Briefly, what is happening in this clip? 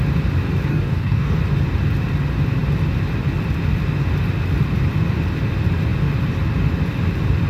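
Steady low rumble of airliner cabin noise, engines and rushing air, with a faint steady hum above it, as the plane climbs shortly after takeoff.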